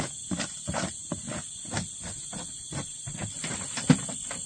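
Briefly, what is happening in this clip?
Crickets chirring steadily, with scattered clicks and knocks of things being handled.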